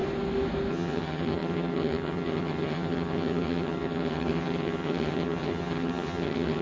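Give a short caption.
Roller-conveyor shot blasting machine running: a loud, steady mechanical noise with a constant mid-pitched hum, unchanging throughout.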